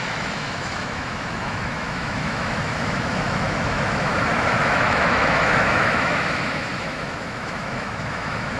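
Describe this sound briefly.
Sea waves breaking and washing up a shingle beach.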